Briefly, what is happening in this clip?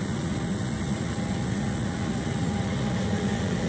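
Heavy farm machinery in a maize silage harvest, its diesel engine running steadily at constant speed with a hiss over the engine hum.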